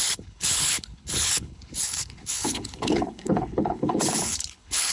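Aerosol spray can of paint for iron parts hissing in short bursts, with brief silent gaps between them, as rust-covered steel is painted. About three to four seconds in, louder knocking and rubbing from handling the metal is the loudest part.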